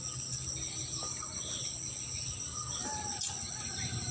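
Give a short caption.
Steady high-pitched insect chorus, like crickets, running unbroken, with a few brief clicks.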